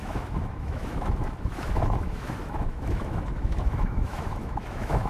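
Wind buffeting the microphone on a small open boat: a dense, uneven low rumble.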